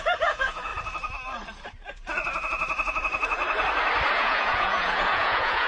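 Laughter: a quick run of pitched 'ha' pulses, then after a short break a louder, drawn-out pitched sound with a hissy edge that swells through the rest.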